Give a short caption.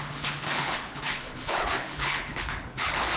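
Steel trowels scraping and spreading grey tile adhesive across a concrete floor, and a notched trowel combing it into ridges: repeated, irregular scraping strokes.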